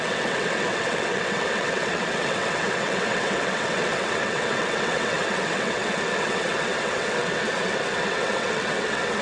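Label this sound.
leaf blower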